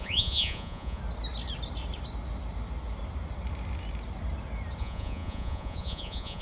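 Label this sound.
songbird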